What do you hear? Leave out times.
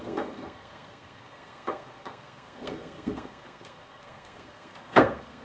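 Irregular knocks and taps, about a dozen.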